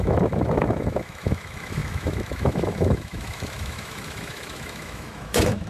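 The 3.5-litre V6 of a 2014 Mercedes-Benz E350 idling with its hood up, with irregular handling noise early on. A single sharp, loud thud comes about five and a half seconds in as the hood is slammed shut.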